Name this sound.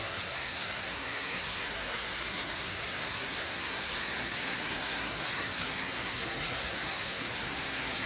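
waterfall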